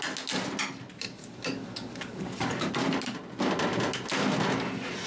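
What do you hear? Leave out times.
Irregular clicks, knocks and plastic-and-metal clatter of pliers gripping and twisting a microwave's plastic blower fan and its motor clamps.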